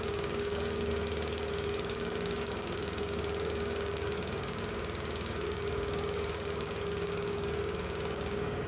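Robot-held TiPTiG hot-wire TIG welding arc running steadily, a fast, even buzzing with a steady hum in it. It cuts off about eight and a half seconds in as the arc stops.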